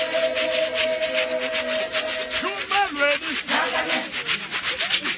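Fast, even rhythm of raspy hand-percussion strokes, several a second, from a singing and dancing church choir. A held sung note ends about one and a half seconds in, and short bursts of voices follow a second later.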